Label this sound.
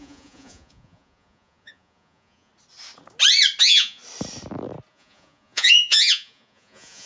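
parrot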